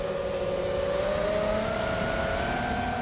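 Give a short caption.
FPV quadcopter's motors and propellers whining, heard from the camera on board.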